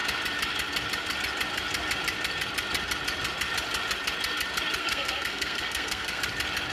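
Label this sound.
engine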